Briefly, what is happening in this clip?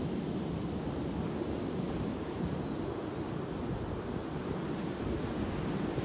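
Ocean surf breaking on a sandy beach: a steady, deep rushing wash of waves, with wind rumbling on the microphone.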